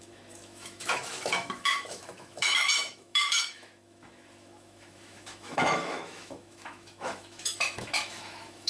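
Metal slotted spoon scraping and clinking against a ceramic plate as chopped carrots and leeks are pushed off it into a pot of stock, in a string of short clatters with a fuller burst about five and a half seconds in.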